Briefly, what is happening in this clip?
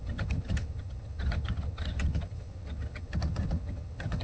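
Fast touch-typing on a computer keyboard: a quick, continuous stream of key clicks with a short break late on, over a steady low hum.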